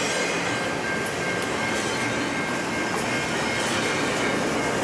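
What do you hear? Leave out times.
Intermodal freight train's double-stack well cars rolling past on the rail.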